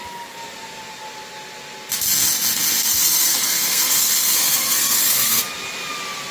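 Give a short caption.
MIG welder arc welding steel tube: two long stretches of steady welding sizzle.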